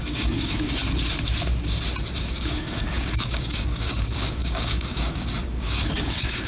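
Cardboard baseball trading cards sliding and rubbing against each other as a stack is thumbed through by hand: a faint run of soft, short scrapes.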